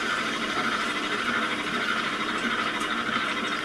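Potter's wheel spinning steadily while a loop trimming tool shaves leather-hard clay from the foot of a small teapot body.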